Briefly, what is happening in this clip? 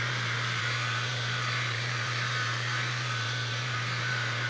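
Corded electric rotary polisher running steadily with its pad on the bumper's clear coat, with a constant low motor tone under a whirring hiss. It is buffing out the slight roughness where the blended clear coat tapers out.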